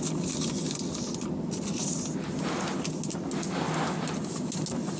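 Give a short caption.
Automatic car wash heard from inside the car: a steady low rumble of the machinery with many scattered clicks and spatters.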